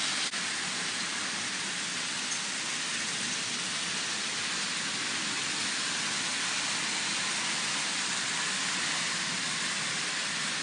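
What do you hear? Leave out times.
Several Märklin HO model trains running at once on metal three-rail track: a steady whirring hiss of their electric motors and wheels rolling over the rails.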